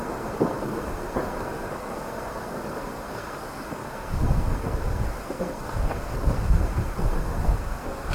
Poznan, Piatkowo district, ul. Mateckiego, balcony north end - new year's eve midway
quiet streets, no traffic, everybody inside, subtle wind, particles at rest. pure, distant fireworks blasts echoing in the freezing air.
31 December, ~22:00